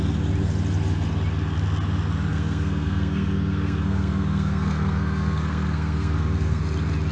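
Lawnmower engine running steadily in the background: a low, even hum with several steady tones.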